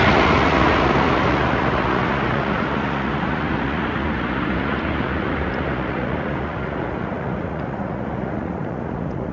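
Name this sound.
jet airliner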